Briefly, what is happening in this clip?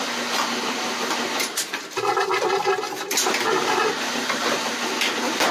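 Hand rubbing and wiping lint off a dryer lint screen, with sharp knocks as its plastic frame is handled, over a steady rushing noise.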